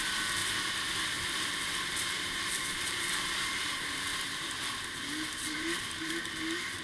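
2005 Arctic Cat F6 EFI snowmobile's 600 cc two-stroke twin running steadily at riding speed, with four short rising notes near the end.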